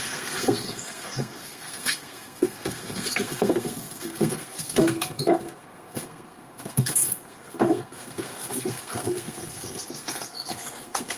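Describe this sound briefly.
Cardboard box and packing material handled and rustled while a spoked hub-motor wheel is unpacked, with scattered knocks and thumps throughout.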